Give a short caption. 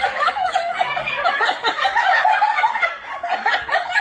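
Several people laughing loudly and talking over one another.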